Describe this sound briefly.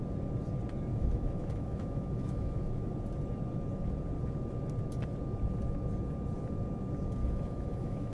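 Cabin noise of an Embraer 190 taxiing after landing: its CF34 turbofan engines running at low power over a steady low rumble, with a thin steady whine and an occasional light click.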